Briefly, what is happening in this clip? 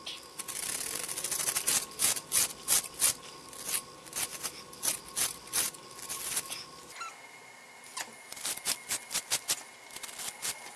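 A pointed hand tool scraping across brownstone reproduction mortar in repeated rasping strokes, scoring chisel-cut texture and lines into the surface.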